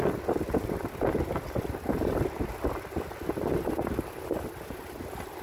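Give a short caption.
Wind buffeting the microphone of a camera on a moving bicycle, over a steady rumble of tyres rolling on asphalt, with gusts swelling louder now and then.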